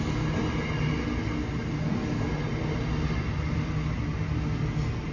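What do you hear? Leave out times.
Container wagons of a freight train rolling past: a steady rumble of steel wheels on the rails.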